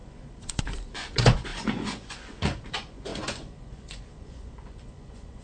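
A handful of light clicks and knocks from objects being handled on a desk, bunched between about a half and three and a half seconds in, then faint room tone.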